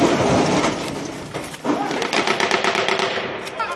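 Small-arms gunfire in a street firefight: a dense wash of noise in the first half, then from about halfway a rapid run of sharp cracks, several a second.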